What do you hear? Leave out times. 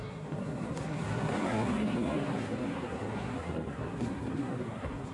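A truck drives past close by.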